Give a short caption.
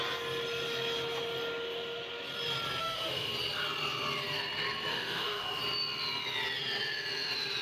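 Home-built table saw running, its blade cutting through a plywood sheet.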